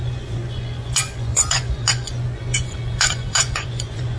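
Metal fork clinking and scraping against a glass mixing bowl while stirring chicken salad: about a dozen quick, irregular clinks over a low steady hum.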